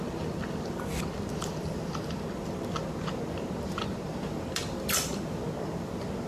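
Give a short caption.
A man eating a hamburger: quiet chewing and finger-licking, with scattered small mouth clicks and smacks over a steady low hum.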